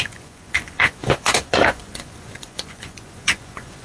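Eggs being cracked open by hand over a mound of flour: a quick run of short, faint shell clicks and taps in the first two seconds, and one more tap later.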